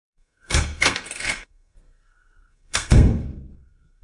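Three quick knocks about a second in, then a heavier thump a little after three seconds.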